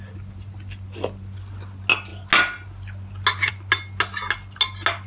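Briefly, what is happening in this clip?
Metal spoon clinking and scraping against a glass bowl and plate while eating, with chewing between.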